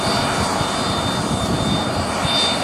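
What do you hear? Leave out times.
Cessna CitationJet CJ2's twin Williams FJ44 turbofan engines running at taxi power as the jet rolls slowly along the runway. It makes a steady rush with a thin, steady high-pitched whine.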